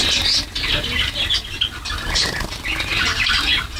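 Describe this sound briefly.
A cage of white Java sparrows chirping.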